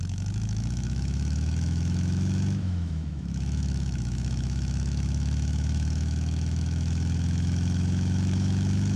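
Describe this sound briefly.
An engine running.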